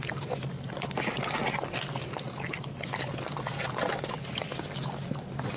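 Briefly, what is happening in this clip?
Close-miked chewing and mouth sounds of someone eating a soft pastry.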